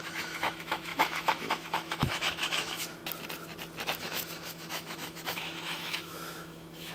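Hand wire brush scrubbing thick old grease off a power hammer's clutch casting in quick back-and-forth strokes, several a second, dying away near the end.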